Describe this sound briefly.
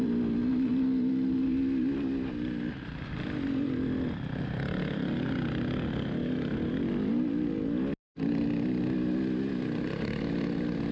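Enduro motorcycle engine running under load while being ridden, its revs rising and falling constantly.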